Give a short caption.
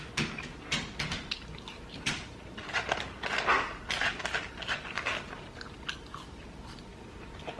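A person chewing a burger close to the microphone: irregular wet mouth clicks and smacks.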